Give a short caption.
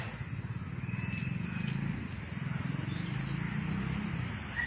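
Natural outdoor ambience: a steady low rumble under faint insect trills pulsing quickly and evenly, with a few short bird chirps scattered through it.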